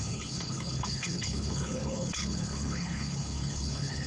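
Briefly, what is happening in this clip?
Night crickets chirping steadily over a low steady hum.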